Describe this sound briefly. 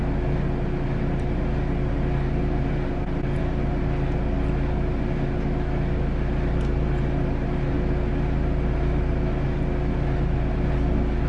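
Steady mechanical hum with several constant tones, unchanging throughout, with a few faint ticks scattered through it.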